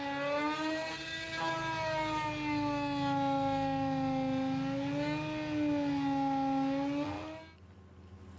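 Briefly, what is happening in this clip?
Small electric screwdriver running with a whine whose pitch wavers up and down as it backs out the screws in a die-cast toy car's base.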